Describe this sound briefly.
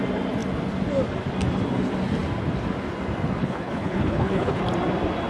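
Open-air cricket ground ambience.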